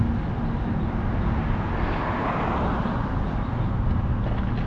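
Wind rumbling on the microphone of a moving bicycle, with road noise. A motor vehicle passes about two seconds in, its tyre hiss swelling and fading within about a second and a half.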